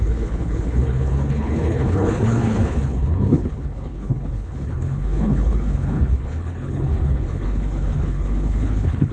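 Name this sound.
car engine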